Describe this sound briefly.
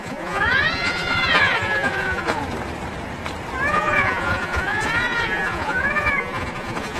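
Two stray cats in a fight standoff, yowling at each other.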